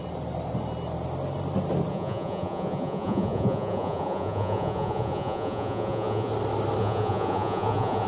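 Heavy diesel engine of earthmoving equipment running steadily, with a few short knocks about two and three and a half seconds in.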